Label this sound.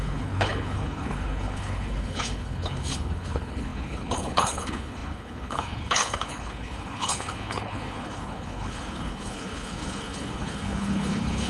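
hand tools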